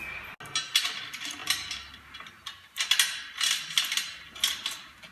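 Aluminium mounting rail clicking and scraping against a metal L-foot bracket as it is handled and fitted on, in a run of irregular short metallic clicks.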